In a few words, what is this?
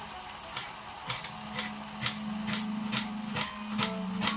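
knife chopping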